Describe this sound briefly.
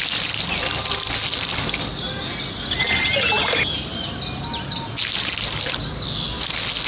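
Water poured from a small ladle splashing into a plastic toy pond, in about four short pours.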